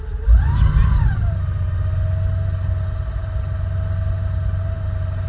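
Turbocharged V8 ski boat engine running slowly with a low rumble; about half a second in the throttle is blipped and the revs rise and fall back within a second, then it settles to a steady note with a high whine over the rumble.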